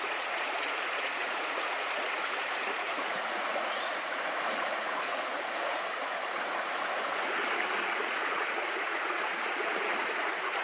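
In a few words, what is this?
stream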